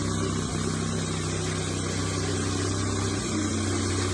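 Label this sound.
motorbike engine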